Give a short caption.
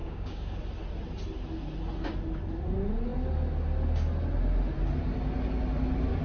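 A Scania K280UB bus's five-cylinder Scania DC9 diesel, heard from inside the passenger cabin.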